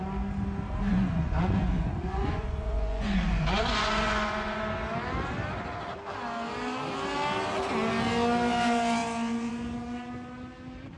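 Drag car engine revving hard, its pitch dropping sharply twice in the first few seconds, then climbing and holding at high revs before dying away near the end.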